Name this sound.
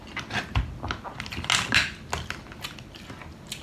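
shellfish shells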